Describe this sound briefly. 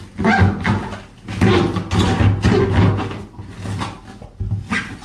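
Rubber boots stamping and grinding food on a wet floor: repeated squelches and crunches of leafy greens and raw chicken being crushed underfoot, with rubber soles squeaking.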